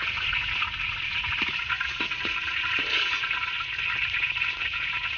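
Fish pieces frying in hot oil in a steel wok: a steady sizzle.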